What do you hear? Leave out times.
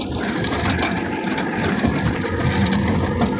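Auto-rickshaw's small single-cylinder engine running steadily as the three-wheeler drives along, heard from inside its open cab with road and traffic noise.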